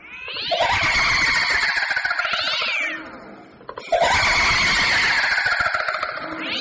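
Loud recorded ghostly wail, played twice: each is a long drawn-out cry that slides slowly down and ends in a quick rising shriek.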